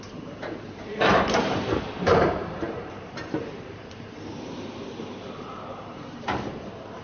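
A few loud knocks and bangs in the metal airframe: two close together about one and a half and two and a half seconds in, and a sharper one near the end.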